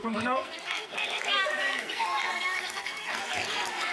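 Children's voices talking over one another, a steady chatter of several young speakers at once with no clear single voice.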